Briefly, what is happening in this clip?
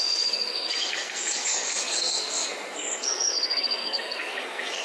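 Several birds chirping and singing, with short high whistles and quick trills over a steady outdoor hiss.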